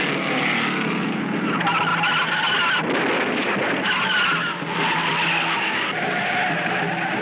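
A race car's engine running at speed, then long tyre squeals from about one and a half seconds in as the car loses control and spins.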